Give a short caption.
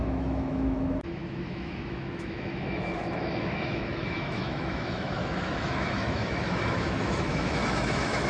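Jet airliner flying past.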